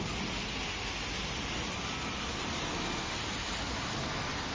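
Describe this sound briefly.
LiuGong 856H wheel loader's diesel engine running close by, a loud, even noise.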